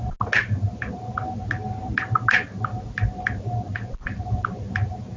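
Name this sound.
clicks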